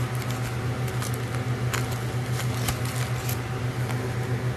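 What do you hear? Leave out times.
Stacked 7-inch vinyl singles in plastic sleeves being handled and flipped through, with scattered soft clicks and rustles over a steady low hum.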